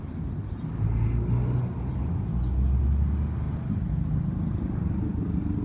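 A vehicle's low, steady rumble with a low hum, swelling a little in the middle.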